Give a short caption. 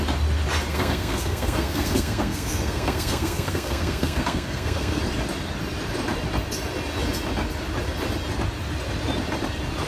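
Freight train of Norfolk Southern covered hopper cars rolling past at close range: a steady rumble of steel wheels on rail, with irregular clicks and clacks as the wheels cross rail joints.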